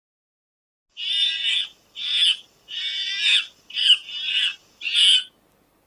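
Ring-tailed lemurs calling: about seven short, harsh high-pitched calls, starting about a second in, some coming back to back.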